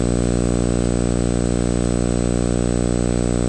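Steady electrical mains hum from an old videotape transfer: a buzzy drone with many even overtones and a faint high whine above it.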